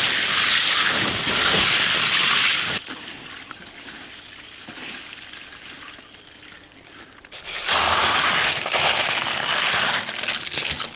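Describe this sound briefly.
Hands tossing and mixing a large heap of crisp fried Kerala mixture (sev, peanuts, curry leaves and dried chillies), a dry, crunchy rustling.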